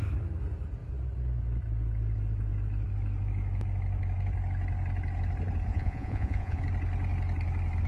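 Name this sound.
car engine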